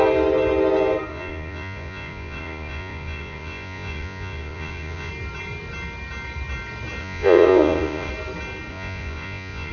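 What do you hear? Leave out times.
Railroad crossing bells ringing steadily at an activated grade crossing.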